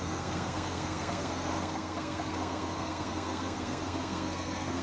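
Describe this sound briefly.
Swaraj 744 XT tractor's three-cylinder diesel running under load, driving a threshing machine through its PTO while dry crop stalks are fed into the drum. A steady mechanical drone whose hum shifts slightly in pitch a few times as the load changes.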